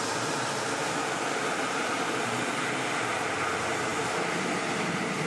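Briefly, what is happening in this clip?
Dyson Airblade hand dryer running at full blast: a loud, steady rush of air with a high motor whine while hands are in the slot.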